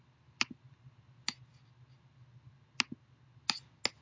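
Sharp computer mouse clicks, about six of them, irregularly spaced and faint, with a low hum beneath.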